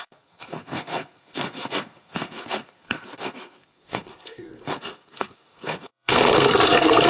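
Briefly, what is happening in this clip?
Aluminium pressure cooker on a gas burner hissing loudly as it vents steam.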